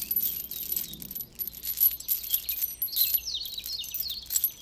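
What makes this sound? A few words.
metal chain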